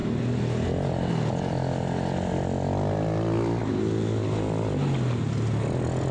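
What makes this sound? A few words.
motorcycle engine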